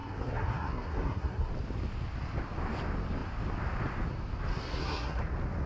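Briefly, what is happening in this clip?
Strong wind buffeting an action camera's microphone, a steady low rumble, over water churning where the spillway current meets the bay.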